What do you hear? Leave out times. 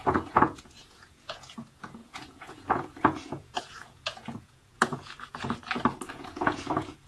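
Wire hand whisk beating thick cake batter in a mixing bowl.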